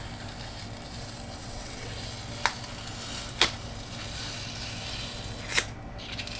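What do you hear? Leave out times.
Blue painter's masking tape being peeled off painted metal and crumpled.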